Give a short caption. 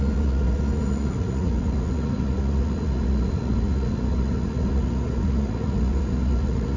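Rear-mounted Rolls-Royce BR715 turbofan of a Boeing 717-200 running on final approach, heard from inside the cabin at a seat beside it: a steady roar with a deep drone and a few steady whining tones that waver slightly in pitch.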